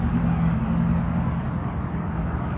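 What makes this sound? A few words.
vehicle engine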